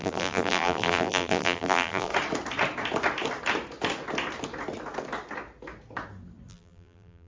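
Audience applauding, the clapping thinning out and dying away about six or six and a half seconds in, with a last stray clap or two.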